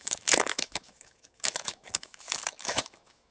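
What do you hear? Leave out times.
A trading-card pack wrapper being torn open and crinkled by hand.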